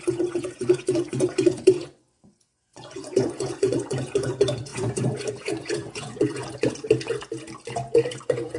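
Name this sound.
water tap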